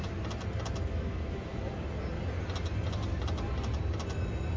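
Konami Dragon Emblem video slot machine spinning its reels, with runs of quick, sharp clicking ticks twice as the reels spin and stop, over a steady low rumble.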